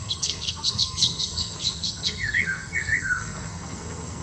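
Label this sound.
songbird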